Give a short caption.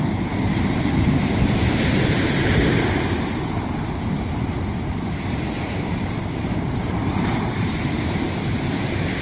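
Sea surf breaking and washing up a sandy beach.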